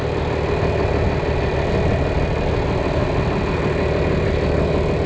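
Tractor engine idling steadily, a low even hum.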